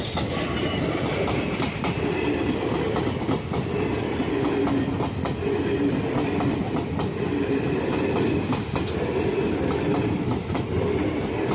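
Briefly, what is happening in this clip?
Indian Railways express train's passenger coaches rolling past at close range: a continuous rumble with the wheels clattering over the rail joints in a repeating pulse.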